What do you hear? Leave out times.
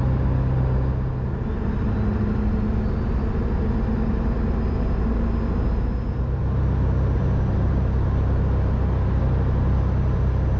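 Cab interior of a 2000 Ford F350 pickup at highway speed: steady drone of its 7.3L turbo diesel engine mixed with tyre and road noise.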